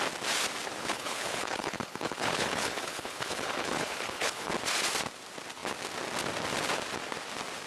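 Footsteps crunching on rubble-strewn ground of broken tile, concrete and grit, as irregular crackling steps.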